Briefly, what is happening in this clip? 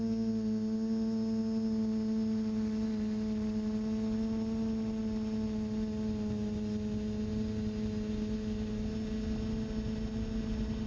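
Brushless motors and propellers of a Team Black Sheep Discovery quadcopter in flight, heard through its onboard GoPro: a steady pitched hum with a high whine above it.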